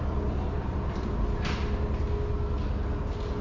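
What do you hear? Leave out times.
Steady low rumble and hum of a ferry's engines, heard on board.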